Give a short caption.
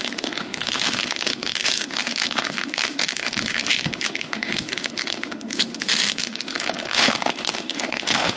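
Plastic wrapper of a Panini Prestige 2023 football card pack crinkling and tearing as it is ripped open and pulled off the cards.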